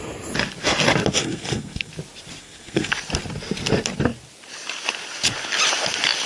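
Irregular crunching, rustling and clicks close to the microphone, the sound of movement and gear handling, with a short lull about four and a half seconds in.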